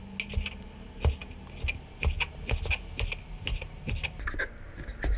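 Chef's knife cutting through raw pork shank and knocking on a wooden cutting board: an irregular run of sharp knocks, a few a second.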